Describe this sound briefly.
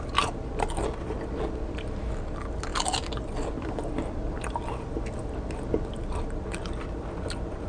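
A person biting into and chewing a potato chip close to the microphone.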